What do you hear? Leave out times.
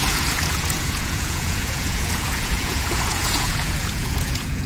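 Small sea waves lapping and washing up onto a sandy beach, the hiss swelling each time a wave runs up the shore, over a steady low rumble.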